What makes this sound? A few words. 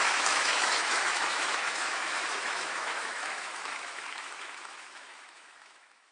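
applause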